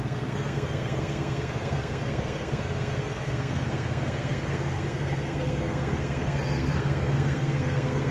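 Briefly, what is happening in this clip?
Parked Kenworth semi-truck rig with a refrigerated trailer idling: a steady, low diesel hum.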